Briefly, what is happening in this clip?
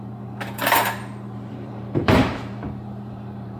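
Kitchen handling noises on a granite counter.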